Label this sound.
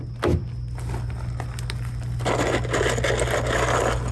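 drill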